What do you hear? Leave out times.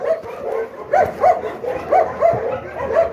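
Many dogs barking and yipping over and over, several at once, in quick runs with a few brief lulls.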